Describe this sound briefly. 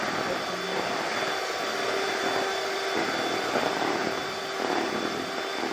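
Handheld electric mixer running steadily, its twin beaters whipping cream in a plastic bowl.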